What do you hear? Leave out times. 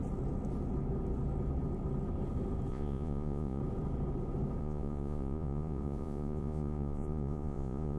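City bus engine running at a steady pitch with a low rumble, heard from inside the bus.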